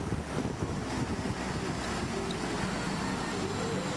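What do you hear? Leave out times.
Engine and road noise of a moving vehicle heard from inside the cabin, steady throughout, with the engine's pitch drifting up and down a little.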